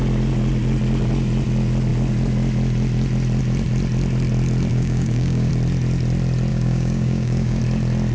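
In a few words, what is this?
motorcycle exhaust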